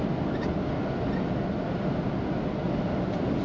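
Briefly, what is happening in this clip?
Steady low rumble of a Mercedes-Benz Atego truck cruising on the highway, heard inside the cab: diesel engine and tyre noise together.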